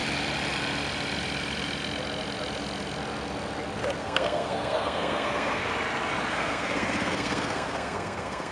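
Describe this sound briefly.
Distant Boeing 787 Dreamliner jet engines on a flyby.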